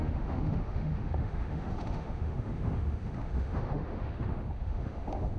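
Wind buffeting the camera microphone on a fast mountain-bike descent over a rough dirt trail, with the rattle of the bike over stones and a sharp knock near the end.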